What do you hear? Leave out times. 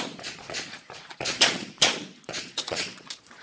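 Tanfoglio Stock II 9mm pistol firing rapid shots, mostly in pairs, with short breaks between groups as the shooter moves between positions; each shot has a short echo.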